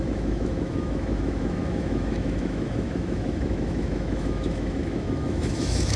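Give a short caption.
Engine of nearby construction machinery running steadily with a low rumble.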